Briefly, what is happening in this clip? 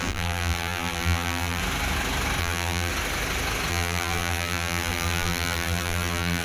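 Toyota Land Cruiser hardtop's engine idling steadily, a constant low hum under an even hiss.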